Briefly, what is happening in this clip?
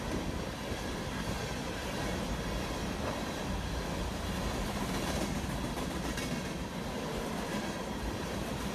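Loud, steady rumble of a freight train rolling past, its wheels clicking over the rail joints, with thin steady wheel-squeal tones over the rumble.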